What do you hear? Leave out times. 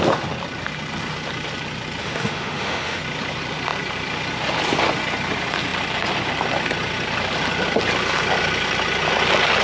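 Four-wheel-drive vehicles crawling slowly over a rocky dirt track: a low, steady engine note with tyres crunching over rock and gravel and scattered knocks throughout.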